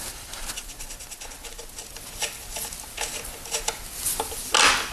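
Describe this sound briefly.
Hand tools on a motorcycle's footpeg and brake pedal fittings: a spanner and screwdriver clicking and clinking on metal.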